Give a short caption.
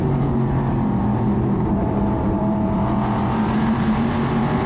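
SK Modified race car's V8 engine heard from inside the cockpit at racing speed.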